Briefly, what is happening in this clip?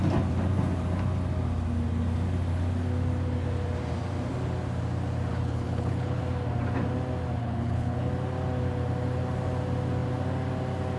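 Hitachi Zaxis 670LCR hydraulic excavator's Isuzu six-cylinder diesel engine running steadily under digging load.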